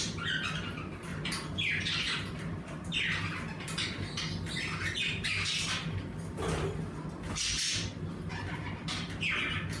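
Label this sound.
budgerigar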